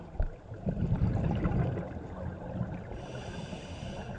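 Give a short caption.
Scuba diver breathing through a regulator underwater: three slow breaths, each a hissing inhale through the demand valve and a low bubbling rumble of exhaled air. A few sharp clicks stand out.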